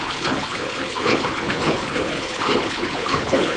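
Water splashing and sloshing in a small inflatable paddling pool as two children move about in it, in short irregular splashes.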